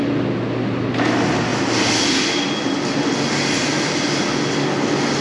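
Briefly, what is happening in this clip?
Loud, steady machinery running with a low hum.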